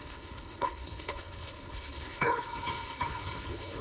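Sliced onions sizzling in hot oil in an aluminium cooking pot, freshly added and being stirred with a wooden spatula. A few sharp knocks of the spatula come near the start, and a short ringing clank sounds about two and a half seconds in.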